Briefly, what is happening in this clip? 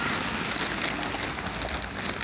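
Outdoor street noise heard while walking along a paved sidewalk: a steady hiss full of small ticks and crackles.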